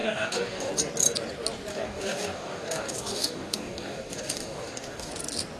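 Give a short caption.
Poker chips clicking at the table, many quick light clicks scattered throughout, over a low murmur of voices in the card room.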